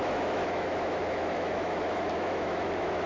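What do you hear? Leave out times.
Engine and propeller of a single-engine light aircraft running steadily in flight, heard from inside the cockpit.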